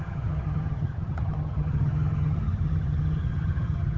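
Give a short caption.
Triumph Thruxton R's parallel-twin engine running steadily while the motorcycle is ridden along, heard from on the bike.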